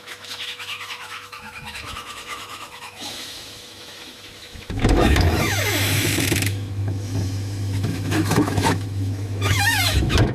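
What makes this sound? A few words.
kitchen appliances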